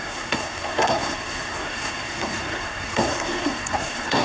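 Metal clicks and taps as a Triumph Spitfire rear brake wheel cylinder is twisted off the end of its brake hose by hand. About half a dozen short, sharp clicks come at uneven intervals, with the strongest near the end.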